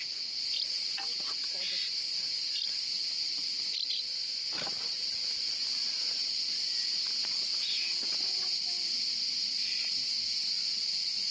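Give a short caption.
Steady, high-pitched drone of a summer insect chorus.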